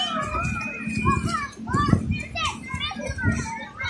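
Young children's voices, high chatter and calls while they play, with other voices mixed in.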